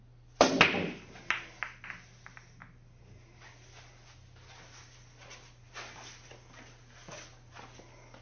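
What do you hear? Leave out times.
Pool break.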